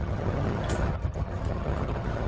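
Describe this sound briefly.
Steady low rumble and hiss with a hum of a few even tones, like wind or moving air on a clip-on microphone.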